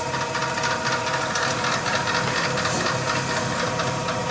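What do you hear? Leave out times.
Vibra-Trim VT400 twin-motor vibration platform running hard under a standing user's weight.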